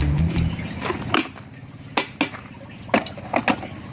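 Water poured into a stainless-steel electric kettle, with low gurgling in the first second. Then a handful of sharp clicks and knocks as the kettle is handled and set down, the loudest about one and a half seconds in.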